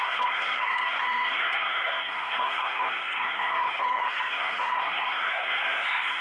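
HanRongDa HDR-747 receiver's speaker playing shortwave reception on 15.000 MHz, the frequency shared by the WWVH and BPM standard time-signal stations: dense hiss and static with a 1 kHz tone that comes and goes in broken pulses.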